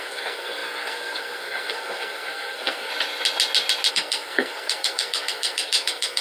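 High-voltage spark igniter arcing between its probes inside a homemade propane spud gun's combustion chamber. It starts about three and a half seconds in and snaps in a rapid even series, about five or six sparks a second. The propane does not ignite: the sparks are too weak to set off a boom.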